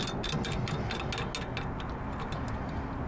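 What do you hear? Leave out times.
Hand ratchet wrench clicking rapidly as a nut on a trimmer rack's mounting bracket is run down.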